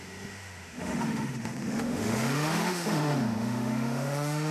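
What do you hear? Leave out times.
A 2276 cc air-cooled VW flat-four on twin Weber 48 IDA carburettors with an FK-44 cam, in an oval-window Beetle, idles and blips at the line.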